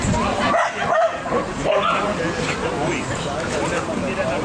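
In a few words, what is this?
dog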